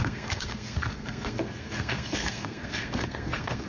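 Homemade slime being handled by hand on a wooden tabletop: stretched, patted and squished, giving irregular short smacks and sticky pops, the sharpest a moment in.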